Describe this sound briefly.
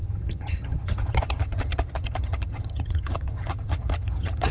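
Close-miked eating sounds: chewing with many small clicks, and the crinkle of a foil potato-chip bag being handled in several louder bursts.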